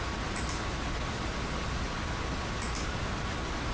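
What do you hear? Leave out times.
A few faint computer mouse clicks, about five spread out, over a low steady hiss.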